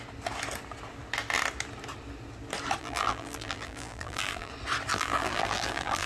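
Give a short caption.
Pages of a spiral-bound paper planner being turned one after another: short, irregular rustles and flaps of paper.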